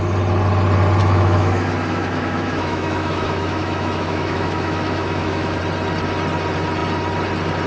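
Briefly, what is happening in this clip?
John Deere tractor engine running steadily with a deep hum while pulling a haybine mower.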